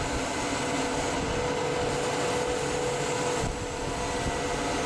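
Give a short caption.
HXE-17DST intermediate copper wire drawing machine with online annealer running at speed: a steady mechanical drone from its drive and spinning pulleys, with a few steady hum tones held in it throughout.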